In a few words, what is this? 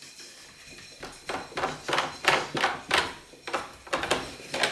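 door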